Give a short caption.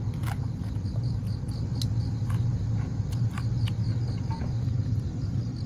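Insects chirping in repeated trains of rapid pulses over a steady low hum, with a few scattered clicks and short higher blips.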